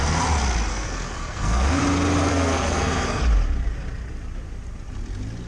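A car engine running at idle, revving up and settling back down about one and a half seconds in.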